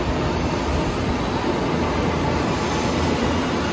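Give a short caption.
Tokyo Metro Tozai Line subway train running into an underground station and braking to a stop: a steady rumble of wheels and motors.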